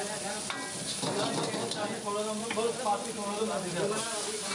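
Food being stirred with a metal ladle in a hot pan, sizzling and frying throughout, with a few sharp clanks of the ladle against the pan.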